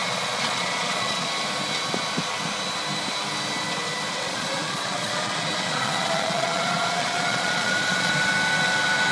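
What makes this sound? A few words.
tractor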